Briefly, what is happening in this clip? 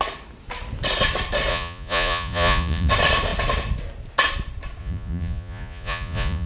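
Metal tent-frame poles clanking and knocking against each other and the frame as they are handled: irregular sharp metallic knocks, some ringing briefly.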